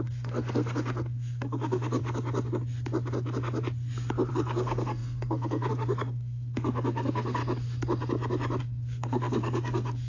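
A coin scratching the coating off a paper scratchcard in quick strokes, with short pauses every second or so. A low steady hum runs underneath.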